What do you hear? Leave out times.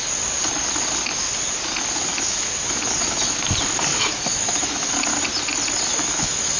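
Steady high-pitched insect chorus that keeps up without a break, with scattered soft clicks over it.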